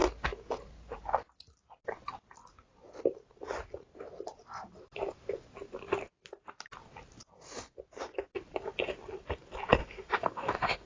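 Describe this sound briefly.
A person chewing and eating food, many quick clicks coming in runs broken by brief pauses.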